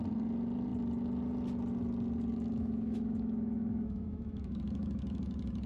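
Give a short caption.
Polaris Sportsman 850 High Lifter ATV's parallel-twin engine running at a steady trail-riding speed, its pitch dipping and recovering as the throttle is eased off and back on a few times, over a hiss of wind and tyre noise.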